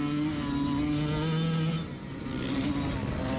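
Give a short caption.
Dirt bike engine running hard under throttle, its note climbing a little.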